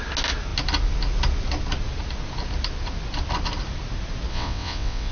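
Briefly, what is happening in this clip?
Small metal hand tools tapping, clicking and scraping on the solenoid housing of a Land Rover TD5 starter motor while a seal is worked into place. The taps are light and irregular.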